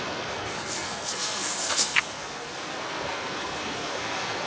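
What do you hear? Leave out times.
Steady hiss of surf and wind on a shingle beach.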